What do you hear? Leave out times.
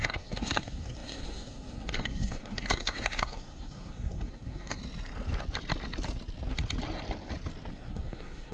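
Mountain bike riding down a dirt forest trail: tyres rolling over dirt and leaves.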